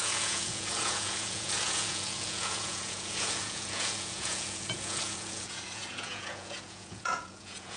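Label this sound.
frying pan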